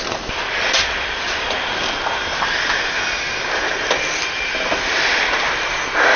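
Garden soil being worked: soft scraping and rustling of earth, with a single sharp click about a second in and a few fainter knocks.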